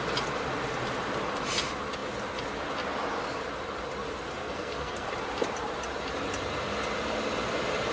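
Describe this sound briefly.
Car driving along a street, heard from inside the cabin.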